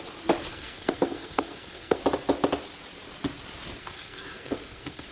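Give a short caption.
Chalk writing on a chalkboard.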